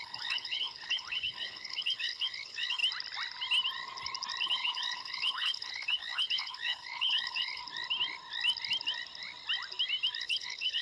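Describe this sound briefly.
A dense night chorus of frogs: many short, high chirping calls overlapping without pause.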